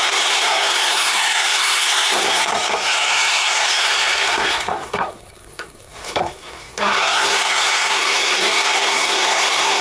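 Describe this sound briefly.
DeWalt jigsaw sawing through a pine board to cut a slot between two drilled holes, its motor running with a high whine.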